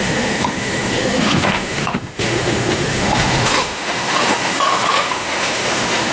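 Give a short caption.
Single-serve coffee brewer running and pouring a thin stream of coffee into a stainless steel mug: a steady rushing pour with scattered clicks.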